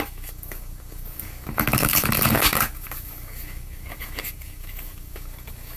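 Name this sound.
playing cards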